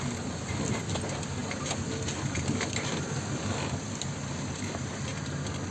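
4x4 vehicle's engine running low and steady at crawling speed as its tyres work through deep mud, with scattered clicks throughout.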